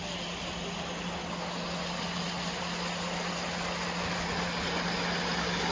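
Ground-level fountain jets gushing up through a grate and splashing: a steady, loud rushing of water, growing slightly louder, with a steady low hum underneath.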